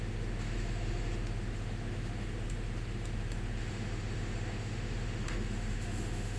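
A steady low electrical hum with a few faint light ticks, the clearest near the end, as a paintbrush works paint on a paper-plate palette.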